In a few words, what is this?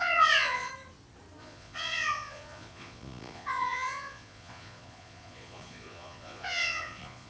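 cat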